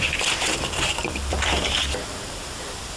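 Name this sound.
router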